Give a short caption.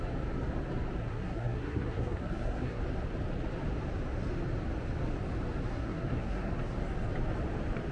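Steady low rumble of a train running.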